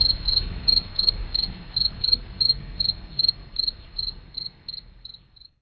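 Insect chirping: a high chirp about three times a second over a low rumble, fading and stopping near the end.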